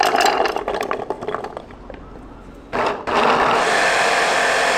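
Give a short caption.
Electric blender blending garlic sauce: a short burst.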